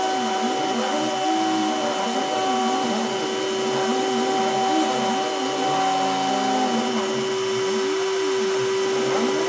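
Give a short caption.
Hobby C-Beam CNC router with a rotary-tool spindle cutting cardboard. The spindle motor gives a steady whine, while the machine's stepper motors sing in tones that glide up and down over and over as the bit traces curves.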